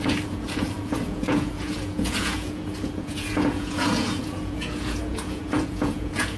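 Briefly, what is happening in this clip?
A spatula stirring thick crushed pineapple in a metal saucepan: irregular light knocks and scrapes against the pan, with soft squishing of the fruit and a faint steady hum underneath.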